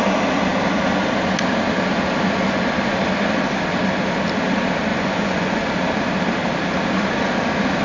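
Komatsu PC220LC-7 excavator's diesel engine running steadily at a low hum. Two sharp clicks about a second and a half apart come near the start.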